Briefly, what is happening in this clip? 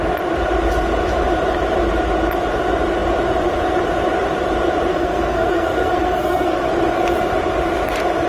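Steady mechanical whirring hum from running machinery, even throughout, with a few faint clicks from hands handling the laser head.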